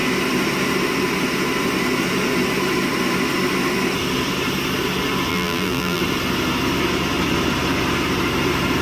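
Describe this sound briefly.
Horizontal band sawmill running steadily, its blade cutting lengthwise through a squared log of yellow resin wood.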